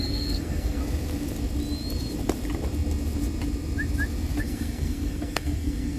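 A person whistling two short, thin, high notes, the feeding call that young spotted doves are being taught to answer. About four seconds in come three quick faint chirps, over a low steady hum.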